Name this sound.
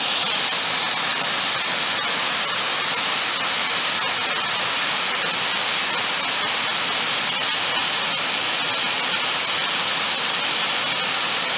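waterfall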